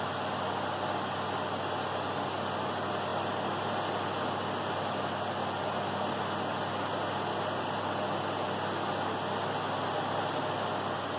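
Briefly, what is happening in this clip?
A 1954 Studebaker Commander's V8 engine idling, back running after sitting dormant for about 40 years.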